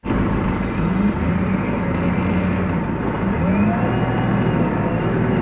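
Vehicle engine running, heard from inside a van's cab, its pitch rising briefly a couple of times.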